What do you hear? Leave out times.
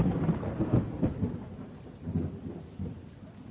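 Thunderstorm: thunder rumbling over steady rain.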